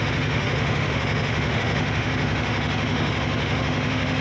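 Small passenger boat's engine running steadily while under way, with a fast, even pulsing beat that does not change.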